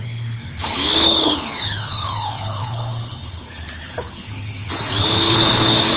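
Pressure washer running twice: each time the motor whines up to speed with the hiss of the water jet, then cuts off and runs down in a long falling whine. The first burst is short, about half a second in; the second is longer, past the middle.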